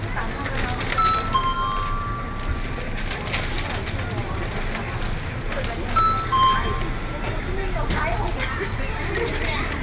Zhongshan Rd., East Dist., Chiayi City - Checkout
in the Convenience stores, Sony PCM D50 + Soundman OKM II